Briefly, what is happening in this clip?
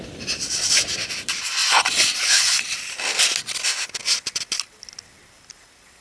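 Rubbing and scraping against a Contour HD action camera, with scattered clicks, as it is handled and moved on the climber's gear.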